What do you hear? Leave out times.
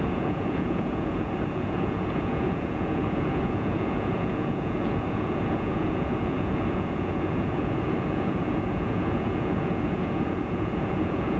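Steady rumble of a Boeing 747's engines and cabin air heard inside the passenger cabin as the airliner taxis, with a few faint steady tones over the low noise.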